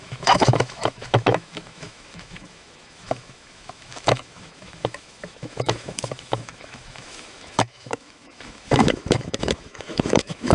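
Handling noise from a camera being moved about against clothing: irregular knocks, clicks and fabric rustling in short clusters, with a denser run of rubbing and knocks near the end.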